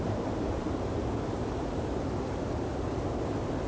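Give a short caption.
Blizzard wind: a steady, low rushing noise that does not let up.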